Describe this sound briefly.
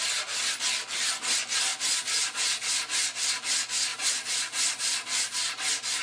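Hand sanding a 5160 spring-steel sword blade with 80-grit sandpaper.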